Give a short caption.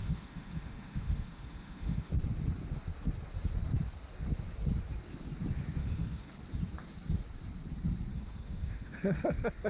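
A steady high-pitched cicada chorus, with the irregular footsteps of someone walking down a steep dirt trail.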